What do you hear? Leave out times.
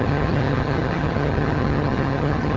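Interior running noise of a Prague tram moving at low speed: a steady low rumble from the running gear and motors.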